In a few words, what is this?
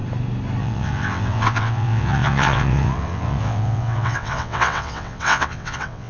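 lug nuts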